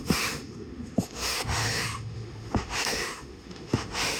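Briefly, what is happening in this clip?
A kitchen knife cutting food on a wooden board.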